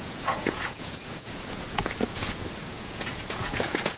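Metal swing set squeaking as the swings go back and forth: a short, high, even-pitched squeak about a second in and another near the end, with a sharp click about two seconds in.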